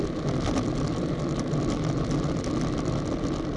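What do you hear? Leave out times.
Steady wind rush and tyre-on-asphalt noise on a bicycle-mounted action camera's microphone at about 40 km/h, among a group of racing bicycles.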